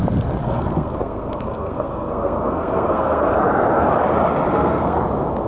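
Vehicles running on a snow-covered street with wind blowing, a steady rumble that swells louder in the second half as an SUV drives toward the microphone.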